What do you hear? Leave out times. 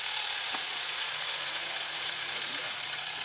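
Chainsaw cutting into the wood of a large bonsai trunk.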